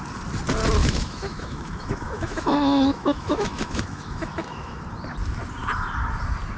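Backyard chickens clucking and calling, with one louder drawn-out call about two and a half seconds in.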